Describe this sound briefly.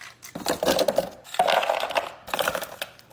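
Countertop blender grinding a thick smoothie mix, in several stop-start runs, with ragged, uneven loudness during the first two runs.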